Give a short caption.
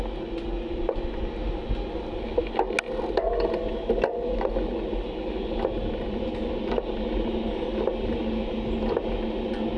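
Bicycle rolling on asphalt: a steady hum with irregular sharp clicks and rattles, some in quick clusters.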